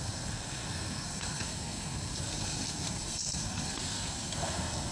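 Steady low rumble of wind on the microphone, with a few faint clicks and rustles of small objects being handled, twice as sharp ticks and once as a soft rustle near the end.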